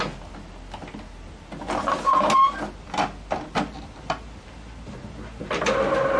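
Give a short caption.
HP OfficeJet Pro 8135e inkjet printer running its paper check after paper has been loaded. Its internal motors whir in two runs.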